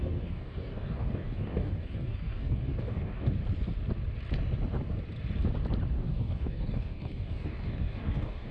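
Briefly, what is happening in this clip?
Steady wind rumble buffeting the camera microphone as a road bicycle descends at about 35 km/h, with a few faint knocks.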